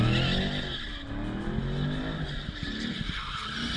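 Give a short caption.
Red Chevrolet Camaro doing donuts, its engine revving up and down in repeated surges while the rear tyres screech and smoke.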